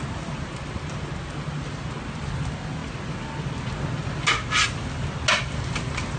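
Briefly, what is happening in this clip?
Oyster omelette frying on a flat iron griddle with a steady sizzle.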